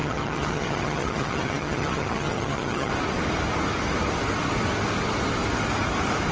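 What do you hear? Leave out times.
Steady industrial machinery noise from a running vitrified tile production line: roller conveyors and motor-driven tile polishing heads working continuously.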